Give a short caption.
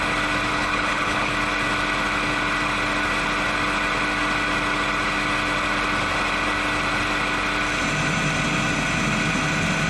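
Metal lathe running steadily while dry-machining a bushing, its spindle and gearing giving a steady hum with several held tones.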